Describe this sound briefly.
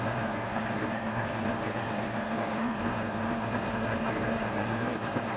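Disinfection robot's misting sprayer running, blowing disinfectant fog out of its twin nozzles: a steady machine hum over an even hiss.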